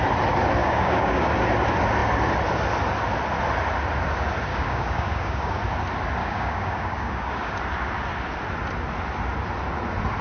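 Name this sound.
jet airliner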